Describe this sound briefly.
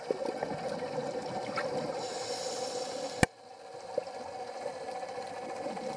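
Scuba diver breathing through a regulator underwater.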